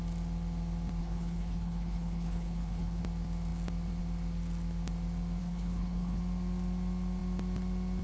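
Steady low electrical hum with an even background hiss, with a few faint clicks.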